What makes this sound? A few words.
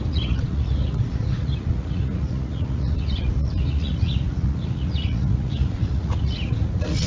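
chirping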